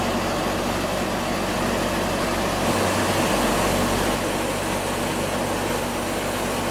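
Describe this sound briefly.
Large band sawmill running: a steady machinery drone with a low hum.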